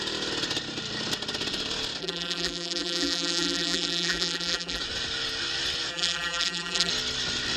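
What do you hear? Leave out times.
Classic twinshock motocross bike's engine heard from on board, revving up and dropping back again and again as the rider goes through corners and straights, over a steady rush of noise.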